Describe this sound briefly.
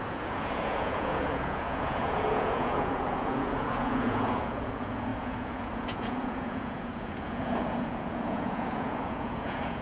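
Road traffic: cars driving past on the road, several passes swelling and fading.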